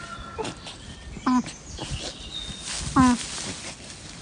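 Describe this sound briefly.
Alpaca dam humming to her newborn cria.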